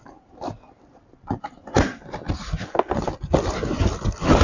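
Cardboard shipping box being opened by hand: a sharp snap about two seconds in, then the cardboard flaps rustling and scraping as they are pulled open.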